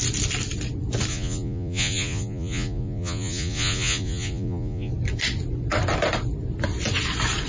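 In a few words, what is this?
marker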